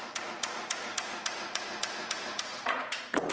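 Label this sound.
hammer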